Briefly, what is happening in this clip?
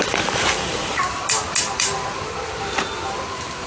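A metal ladle stirring and knocking against metal cooking pots.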